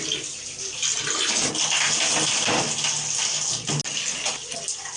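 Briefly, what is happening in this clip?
Kitchen tap running steadily into a stainless steel sink while plastic dishes are rinsed under the stream, with a few short knocks and clatters as they are handled.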